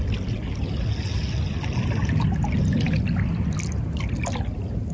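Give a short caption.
Small waves of calm seawater lapping and trickling at the water's edge, with scattered light splashes over a steady low rumble.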